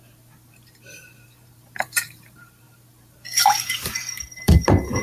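A person drinking water from a glass: quiet sips and swallows, two small clicks about two seconds in, then breathy, noisier sounds and a pair of sharp knocks near the end.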